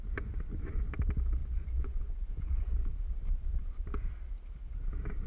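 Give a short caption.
A rock climber's movement up a crack: scattered scuffs and sharp clicks of hands and gear against the rock, over a steady low rumble on the microphone.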